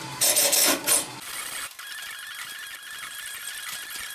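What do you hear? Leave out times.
Cordless drill driving a Bosch step drill bit through 2 mm sheet metal, opening holes out for 10 mm studs.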